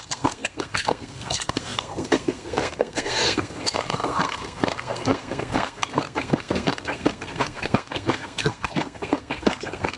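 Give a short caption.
Close-miked chewing of a mouthful of tobiko fish roe and peanuts in chili sauce: a dense, rapid crackle of tiny pops and crunches with wet mouth smacking.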